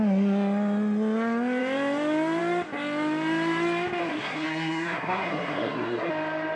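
Sports prototype race car accelerating hard away out of a hairpin, its engine pitch climbing through the gears with a brief break for an upshift about three seconds in and further shifts after. It fades gradually as it pulls away up the hill.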